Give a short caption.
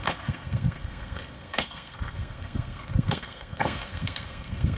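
Double-bit axe chopping into a hard honey locust trunk.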